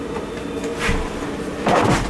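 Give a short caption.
Steady low hum inside a motor cruiser's cabin.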